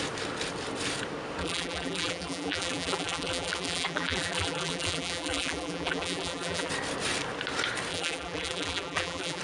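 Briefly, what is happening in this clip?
A rubber brayer rolled over paper with raised, dried fibre-paste texture: a faint rubbing with many small, irregular clicks and ticks.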